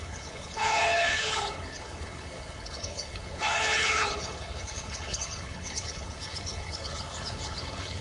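Horn of a Romanian 060-DA 'GM' diesel-electric locomotive sounding two blasts, several tones together: one of about a second starting half a second in, and a shorter one about three and a half seconds in. A steady low rumble runs underneath.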